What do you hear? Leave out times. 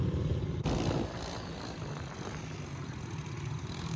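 Small single-cylinder four-stroke pit bike engines, Yamaha TT-R110 type, running steadily at cruising speed.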